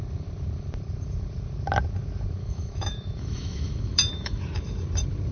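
A metal spoon clinking against a metal frying pan several times while stirring melting butter and garlic, a few of the clinks ringing briefly, over a steady low rumble.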